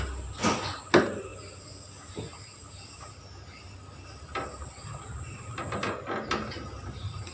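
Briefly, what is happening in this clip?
Cats and a rabbit eating dry pellets from bowls in a wire cage: scattered crunching and knocks.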